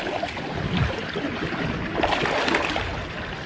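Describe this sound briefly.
Small stream's water gurgling and trickling, with irregular splashes from a small hooked trout being played on the fly line.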